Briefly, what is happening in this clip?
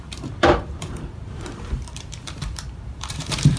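Light, irregular metallic clicks and ticks of a thin steel oil-ring side rail being worked by hand into the ring groove of a VW piston.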